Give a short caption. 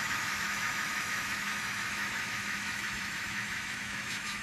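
Sound decoder of an N scale Bachmann GE Dash 8-40CW model locomotive playing diesel engine sound through its tiny speaker as the locomotives run.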